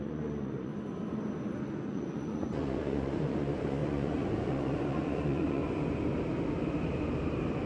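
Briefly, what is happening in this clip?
Delhi Metro train pulling into an underground station.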